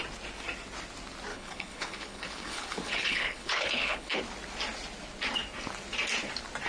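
Hand-handling noise: rustling of long faux fur and small scrapes and clicks of a wire fan guard and its bolts being fitted by hand, with a few louder scraping rustles about halfway through and again near the end.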